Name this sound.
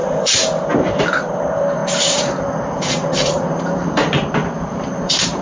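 air chuck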